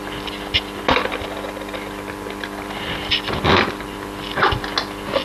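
Brass padlock being handled and seated in a lock vise: a few scattered clicks and knocks, the sharpest about half a second in, over a faint steady hum.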